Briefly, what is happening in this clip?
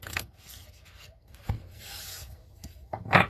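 A deck of large oracle cards being shuffled by hand: the deck split and the halves riffled and pushed together, giving quick clicks and flutters of card stock in several bursts.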